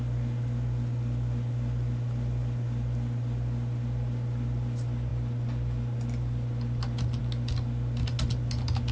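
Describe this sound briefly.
Computer keyboard typing.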